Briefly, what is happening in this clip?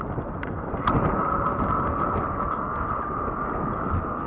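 Fat-tyre electric bike riding: a steady whine from the hub motor over tyre rumble and wind on the microphone.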